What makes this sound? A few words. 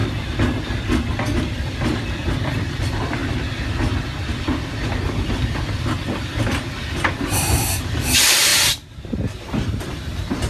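steam locomotive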